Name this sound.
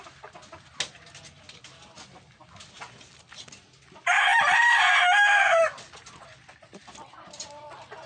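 rooster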